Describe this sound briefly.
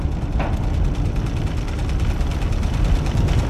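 Car interior while driving: the steady low rumble of the engine and tyres on the road heard from inside the cabin.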